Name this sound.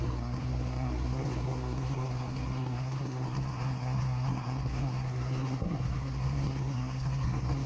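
bicycle engine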